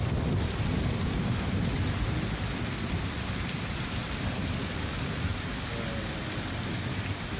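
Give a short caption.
Steady heavy rain mixed with hail falling on gravel, plants and roofs.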